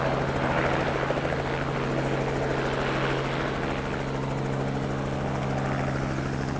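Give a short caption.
Robinson R44 helicopter lifting off: its piston engine and two-bladed main rotor make a steady low drone.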